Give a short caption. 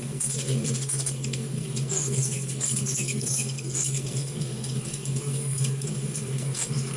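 Hummingbirds giving many short, very high chip and squeak calls in scattered quick runs, over a steady low hum.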